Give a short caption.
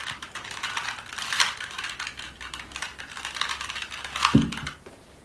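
A 2x2 Rubik's cube being scrambled: rapid clicking and clacking of its plastic pieces as the layers are twisted.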